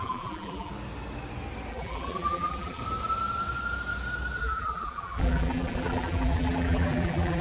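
Emergency vehicle siren wailing, its single tone gliding slowly down, up and down again over steady traffic noise. About four and a half seconds in it cuts off abruptly, replaced by a louder, steady low engine hum.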